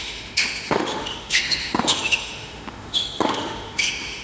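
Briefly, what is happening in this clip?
Tennis rally on a hard court.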